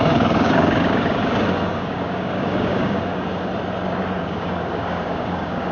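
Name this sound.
motorcycle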